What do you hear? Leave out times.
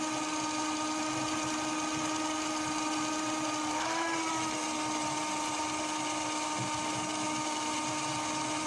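CD Doctor disc repair machine's small electric motor spinning a disc against its buffing pads in repair mode: a steady motor whine whose pitch rises briefly.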